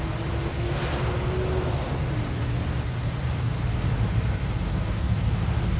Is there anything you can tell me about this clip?
Soundscapes > Urban
AMBTraf-Samsung Galaxy Smartphone, CU Traffic, During Thunderstorm, Nighttime, Cars, Trucks, Brakes, Honks, Passes Nicholas Judy TDC
A traffic during a night thunderstorm. Cars, trucks moving with horns honking, brakes, passing and thunder rumbling, quiet insect noise and rain throughout.